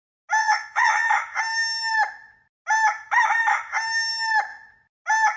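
A rooster crowing cock-a-doodle-doo. The same crow is heard twice and starts a third time near the end, each about two seconds long with a long held final note.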